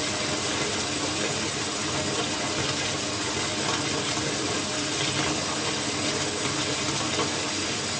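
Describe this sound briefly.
Tap water running steadily into a bathtub, filling it.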